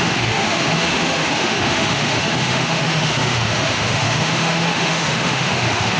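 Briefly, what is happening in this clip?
Heavy rain pouring steadily, with the engines of trucks and cars passing through floodwater about 20 cm deep on the road.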